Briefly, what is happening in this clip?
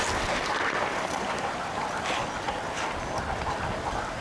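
Dog sled gliding over snow behind a running husky team.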